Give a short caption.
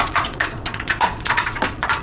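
Basil leaves deep-frying in a small pot of hot oil: a continuous crackling sizzle full of sharp pops, with metal tongs clicking against the pot.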